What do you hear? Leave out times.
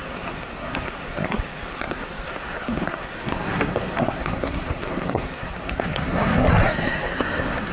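Close handling noise from fighting a hooked bass on a rod and reel in a kayak: irregular clicks, taps and rustles.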